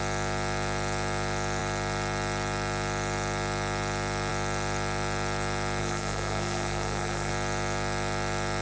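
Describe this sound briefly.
Steady electrical mains hum and buzz, unchanging in pitch and level.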